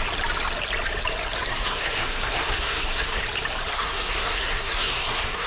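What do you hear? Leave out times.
A small stream trickling and splashing over rocks, with a low rumble underneath.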